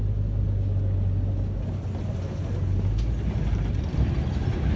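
Open-sided safari ride truck driving slowly, its engine giving a steady low drone and rumble, with a small knock about four seconds in.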